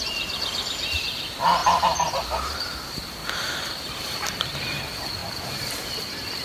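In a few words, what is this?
goose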